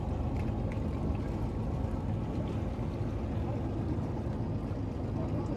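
A boat's motor running steadily, with water washing along the hull.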